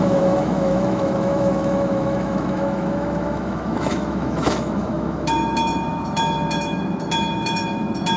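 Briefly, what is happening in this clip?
An AŽD 71 level-crossing warning bell.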